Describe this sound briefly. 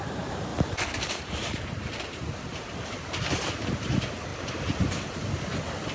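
Typhoon wind blowing hard and steadily, swelling in gusts, with scattered sharp knocks and clatters throughout.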